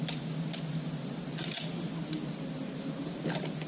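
A handgun clicking as it is made safe and holstered after a course of fire: a handful of short sharp clicks, the loudest a close pair just under two seconds in. Under them runs a steady high insect trill.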